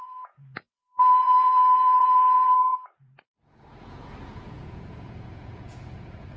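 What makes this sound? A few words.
alert tone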